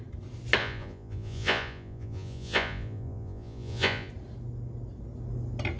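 Kitchen knife slicing down through chayote squash and striking a wooden cutting board: about six cuts, roughly a second apart, while the squash is diced into small cubes. A steady low hum runs underneath.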